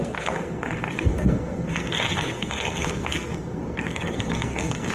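Vehicle's steering being turned by a remote-controlled drive-by-wire actuator: three stretches of whirring and scraping over a steady low hum. A single low thump comes about a second in.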